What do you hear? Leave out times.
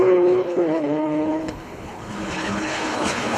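Hillclimb race cars, one after another, accelerating hard up a mountain road. Each engine's pitch climbs as it revs out and drops back at each gear change.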